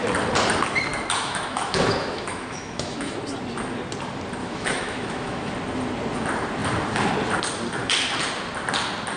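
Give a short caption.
Table tennis ball clicking off the bats and bouncing on the table in repeated short rallies, with voices talking in the background.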